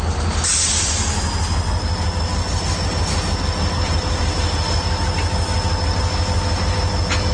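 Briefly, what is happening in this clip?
Freight train cars rolling past on the rails, their wheels squealing in a thin, steady high tone over a heavy low rumble, with scattered clicks of wheels over the rail.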